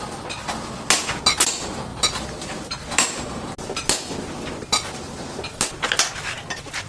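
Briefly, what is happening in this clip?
A hand hammer strikes red-hot leaf-spring steel on a small anvil, each blow ringing metallically.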